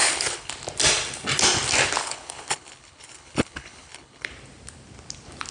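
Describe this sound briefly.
Glossy slime full of foam beads being squished, stretched and folded by hand, giving wet crackling with sharp clicks and pops in irregular bursts and a few short pauses.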